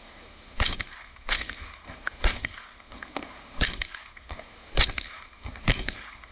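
Mossberg 930 semi-automatic 12-gauge shotgun fired six times in quick, uneven succession, roughly one shot a second, each shot with a short ringing tail.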